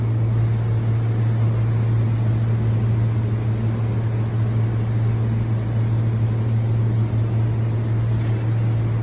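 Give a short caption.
Steady low hum of workshop machinery running continuously, with a constant background rush.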